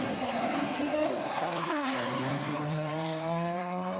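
Twin-turbo Audi R8 accelerating hard from a launch, its engine note climbing and dropping sharply at upshifts about two seconds in and again near the end.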